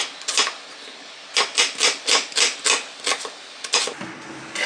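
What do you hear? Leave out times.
A chef's knife chops carrots and sausage on a wooden cutting board.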